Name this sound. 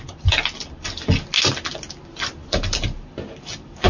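slime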